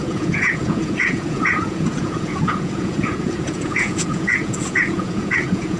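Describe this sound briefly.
Whiteboard marker squeaking faintly against the board in short strokes as figures are written.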